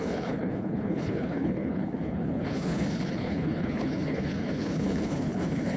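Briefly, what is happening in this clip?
Jet airliner engines at takeoff power, heard from inside the cabin over the wing during the takeoff roll: a loud, steady rush with a faint high whine.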